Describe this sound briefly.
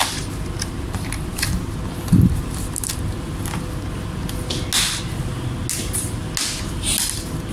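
Sharp plastic clicks and snaps at irregular intervals as the screen bezel of an Asus FX504GD laptop is pried off its lid, its retaining clips letting go.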